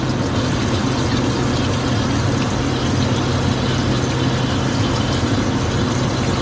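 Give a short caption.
Mitsubishi wire EDM running its automatic touch-off cycle to measure the plate's axis rotation: a steady low machine hum with water trickling from its dielectric flushing system.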